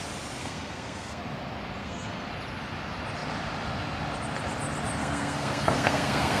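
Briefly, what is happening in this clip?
Diesel city buses running as they drive through a bus terminal, with an engine rumble and traffic noise.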